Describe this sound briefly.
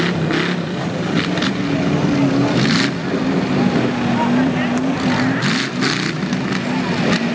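Demolition derby car engines running and revving with the knocks of collisions, over crowd noise.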